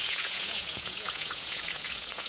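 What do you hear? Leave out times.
A large piece of beef rump steak deep-frying in hot oil in a talandara, a wide, shallow steel pan: a steady sizzle with frequent sharp crackles and pops.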